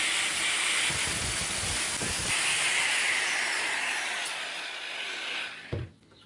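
Angle grinder running with its disc grinding the head off a metal rivet, a loud hissing grind. It winds down and stops about five and a half seconds in, followed by a knock.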